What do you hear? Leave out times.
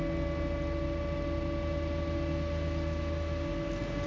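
Claas Jaguar forage harvester running at work.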